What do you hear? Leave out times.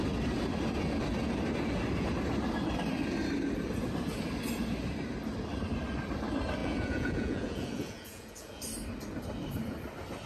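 Steel wheels of a passing CSX mixed freight train's cars rolling on the rails, a steady loud rumble with clicking over the rail joints.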